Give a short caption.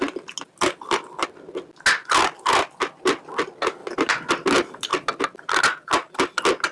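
Close-miked chewing of chalk mixed with wet chalk paste: a dense run of sharp crunches and wet mouth clicks, with squelching of the paste.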